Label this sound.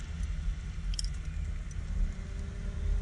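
plastic wrap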